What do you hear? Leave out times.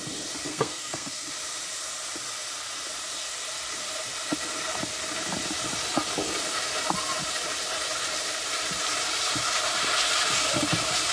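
Chopped onion sizzling in oil in a pot, stirred with a wooden spoon that knocks against the pot now and then.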